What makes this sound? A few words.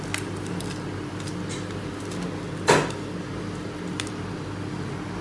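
snack packet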